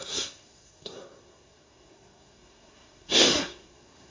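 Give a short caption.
A young man crying and sniffling.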